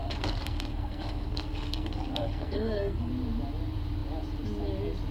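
Low, half-voiced talking over a steady, loud low rumble and hum, with a few short crackles near the start.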